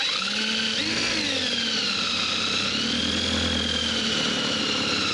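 Power drill running continuously under load, boring into the metal barrel; its pitch rises about a second in and then wavers as the bit bites.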